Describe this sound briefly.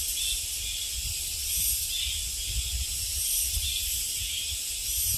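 A steady, high-pitched summer insect chorus buzzes on without a break.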